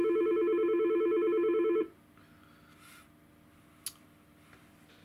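A phone ringing: one ring about two seconds long, a rapid warbling trill on two tones, which then stops. A single sharp click comes about four seconds in.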